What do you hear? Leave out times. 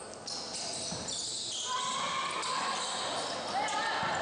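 Youth basketball game in a large gym: a basketball bouncing on the court amid many voices calling and shouting, all echoing around the hall.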